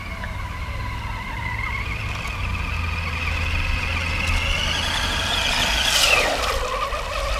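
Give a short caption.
Small brushed 370 electric motor and plastic gearbox of a 1/12 scale RC truck whining, the pitch rising and falling as the throttle is worked.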